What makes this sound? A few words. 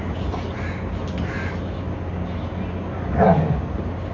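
dog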